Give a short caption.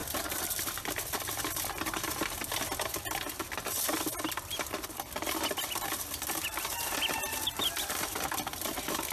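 A group of Pekin ducklings pecking feed from a metal bowl: a dense, rapid pattering of bills tapping on the metal, with occasional high peeps.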